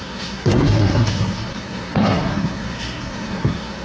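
Heavy wooden knocks and thuds as a board carrying a large clay sculpture is set down onto a banding wheel on a table. The first thud comes under a second in, a sharper knock follows about a second and a half later, and a faint knock comes near the end, over a steady low hum.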